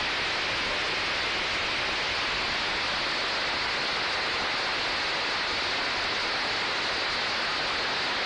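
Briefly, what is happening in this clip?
Label remover machine of a PET bottle washing plant running with water spraying: a steady, loud rushing hiss with no rhythm or breaks.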